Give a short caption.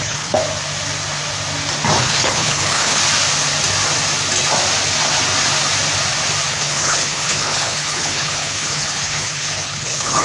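Ginger-garlic-green chilli paste sizzling in hot oil with fried onions in a metal kadai, stirred with a metal spatula that scrapes and knocks against the pan now and then.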